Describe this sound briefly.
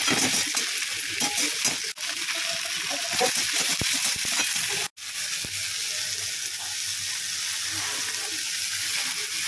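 Onions, tomatoes and whole spices sizzling in oil in a steel kadhai while a steel spatula stirs and scrapes against the pan.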